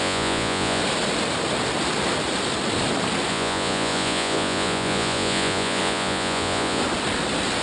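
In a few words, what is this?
river rapids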